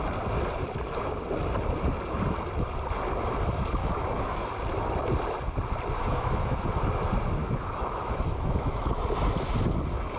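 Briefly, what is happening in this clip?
Rushing water and air on a body-mounted camera riding a mat down a fibreglass water slide.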